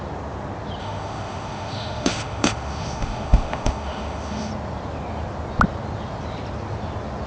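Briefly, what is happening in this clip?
Scattered sharp clicks and knocks over a faint steady hiss.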